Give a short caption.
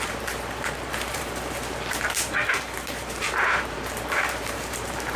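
Blunt scissors snipping and crunching through plastic packaging: a few sharp clicks.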